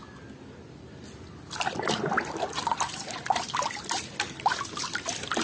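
Water splashing and sloshing in a plastic tub as a hand swishes a muddy toy through it, starting about one and a half seconds in. Before that, only a few faint clicks.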